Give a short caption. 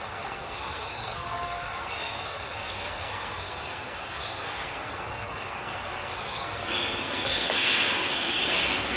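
Forest ambience: a steady high insect drone with scattered bird chirps.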